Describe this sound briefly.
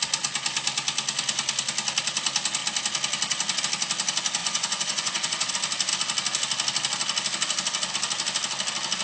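Fleischmann 125/2 toy steam engine running fast.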